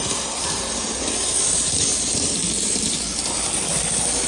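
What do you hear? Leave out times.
Kato N scale model tram running steadily around the track: a faint hum of its small motor and wheels under a steady hiss.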